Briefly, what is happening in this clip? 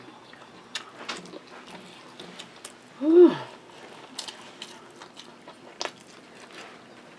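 Close-up eating sounds: a person chewing and biting food, with many small wet mouth clicks.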